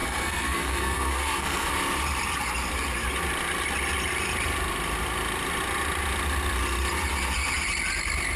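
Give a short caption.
Indoor go-kart motor running at speed around the track, its note rising and falling through the corners over a heavy low rumble.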